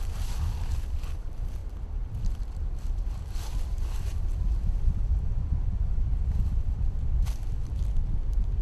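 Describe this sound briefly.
Wind buffeting the microphone, a steady low rumble throughout, with several short rustling bursts scattered through it.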